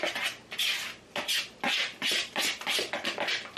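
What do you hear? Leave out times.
A utensil scraping and knocking against a mixing bowl while stirring a thick ricotta-cheese filling.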